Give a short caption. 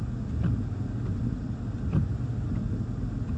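Windshield wipers sweeping back and forth in rain, heard from inside the car cabin.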